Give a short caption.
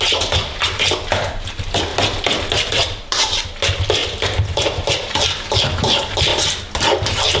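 A fork scraping and clinking against a stainless steel mixing bowl in rapid, continuous strokes as cottage cheese and cream cheese are mashed together.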